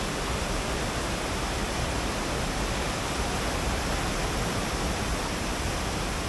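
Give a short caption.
Steady rush of the Vouraikos River's white water running through the gorge.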